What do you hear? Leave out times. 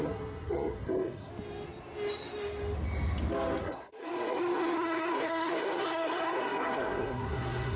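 Train horns blowing.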